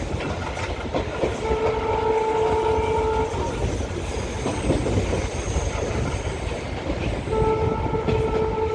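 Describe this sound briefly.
Express train running through at speed, its coaches rumbling and clacking over the rail joints.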